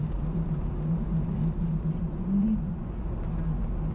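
Car driving at motorway speed, heard from inside the cabin: a steady low rumble of engine and tyre noise with a wavering hum under it.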